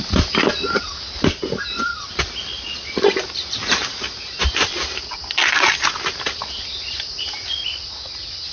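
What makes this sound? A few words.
digging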